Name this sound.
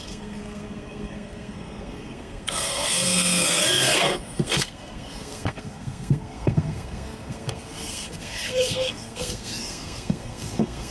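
drill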